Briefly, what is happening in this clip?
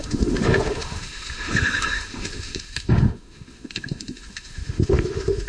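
Muffled underwater sound as a free-diver swims with fins: a steady low rushing and gurgling of water.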